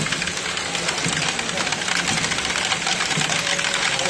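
LEGO Great Ball Contraption modules running: a dense, steady clatter of plastic parts and small balls rattling through the gear-driven lifts and stepper mechanisms.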